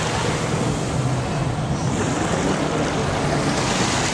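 Sea waves and wind noise on the microphone, with the engine of a jet ski running.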